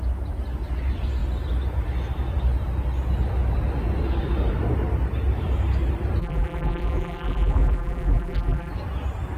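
Outdoor lakeside ambience: a steady low rumble with a swell of rushing noise around the middle, and scattered faint bird chirps.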